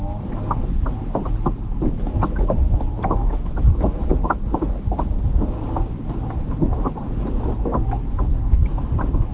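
Small boat under way: a steady low motor rumble with wind buffeting the microphone, and many short clicks and knocks throughout.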